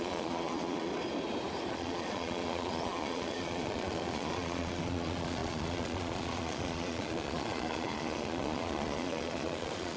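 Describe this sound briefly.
Freight train tank cars rolling past close by: a steady rumble of steel wheels on rail, with the clack of wheels over rail joints.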